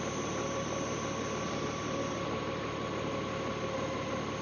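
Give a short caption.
Honda Gold Wing motorcycle engine idling steadily while the bike stands still, an even hum with no revving.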